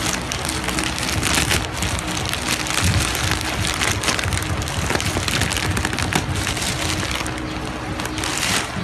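Plastic mailer bag and bubble wrap crinkling and rustling as a parcel is handled and cut open with scissors, with many irregular sharp crackles.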